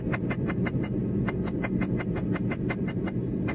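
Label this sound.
hammer on anvil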